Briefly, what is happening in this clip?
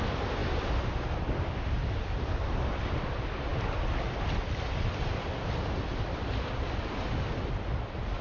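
Wind buffeting the microphone in a steady low rumble over a continuous rush of sea water.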